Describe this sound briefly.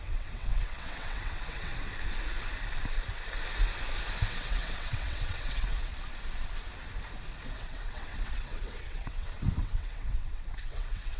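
Sea water washing and gurgling over a rock shelf.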